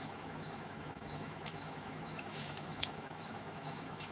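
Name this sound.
cricket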